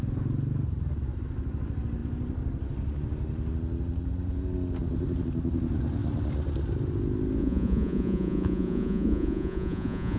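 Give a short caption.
Motorcycle engine idling close by.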